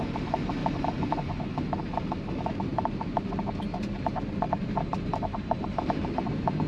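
Steady low engine and road drone inside a vehicle's cab at highway speed, with a light, irregular rattling tick over it, several clicks a second.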